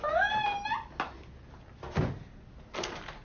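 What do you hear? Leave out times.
Classroom supplies being set down and stacked on a wooden table: a series of separate knocks and thuds.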